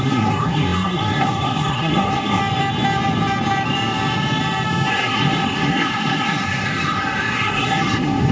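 A stream of motorcycles, many of them Harley-Davidson V-twin cruisers, rumbling past at parade pace. A steady horn-like tone is held over the engines and fades out near the end.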